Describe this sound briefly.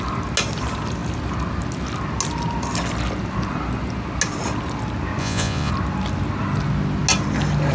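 A bare hand mixing mayonnaise-dressed diced Olivier salad in a stainless steel bowl: a steady wet squelching, broken by five sharp clicks spread through it.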